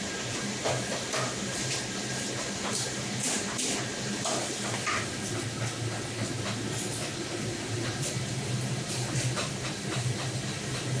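A steady low hum, with scattered sharp clicks and knocks of a knife cutting and handling bluefin tuna on a wooden cutting board, a few of them louder about 1 and 3 seconds in.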